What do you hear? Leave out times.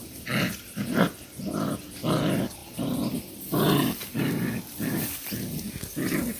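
Seven-week-old Doberman puppies growling in play fighting.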